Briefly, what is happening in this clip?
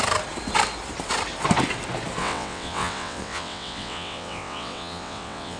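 Holsteiner mare cantering on a grass show-jumping course.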